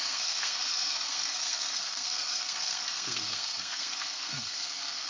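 Food sizzling in a blackened pot over an open wood fire: a steady, high frying hiss.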